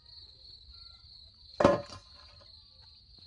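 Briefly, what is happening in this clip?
A steady high-pitched insect trill.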